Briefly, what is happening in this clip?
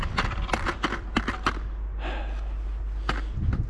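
Hiking boots without ice spikes stepping on an icy, frozen trail.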